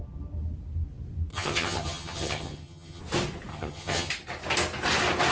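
Kraft paper bags being handled, with rustling, crinkling and sharp paper clicks starting suddenly about a second in. Before that there is only a low hum.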